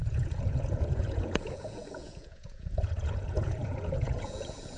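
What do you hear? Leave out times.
Scuba diver breathing through a regulator underwater.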